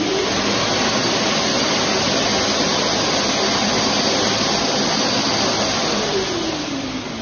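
Electric hand dryer blowing. Its motor starts abruptly with a rising whine, runs with a loud, steady rush of air, and winds down with a falling whine near the end.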